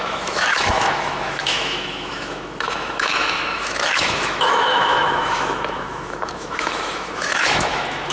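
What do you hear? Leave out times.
Ice hockey shots from a composite pro-stock hockey stick.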